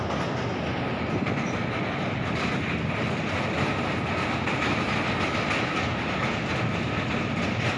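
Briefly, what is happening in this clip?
A passenger train running at speed, heard from on board the coach: the steady rumble and clatter of wheels on the rails as it crosses a steel girder bridge, with a faint steady high whine over it.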